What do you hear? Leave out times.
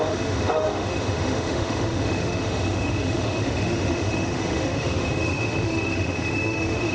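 Loaded trash-container freight cars rolling past on a tight curve: a steady low rumble of wheels on rail.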